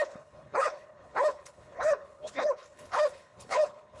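A large dog barking steadily, about seven loud barks at an even pace of a little under two a second.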